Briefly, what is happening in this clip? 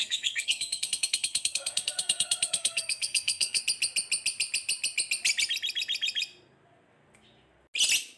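Lovebird giving a long ngekek.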